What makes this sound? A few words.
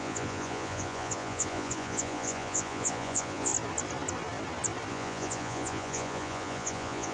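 bird chicks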